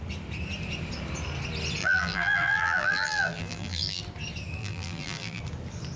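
White Chinese goose giving a quick run of three or four honks about two seconds in, with small birds chirping faintly in the background.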